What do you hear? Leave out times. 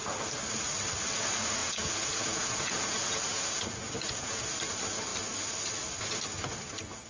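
Close-miked eating sounds: chewing and mouth clicks.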